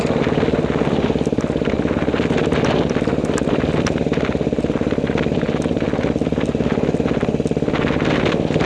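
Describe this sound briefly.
Dirt bike engine running steadily on a rough single-track trail, its firing heard as a fast rattle, with scattered knocks from the bike working over rocks.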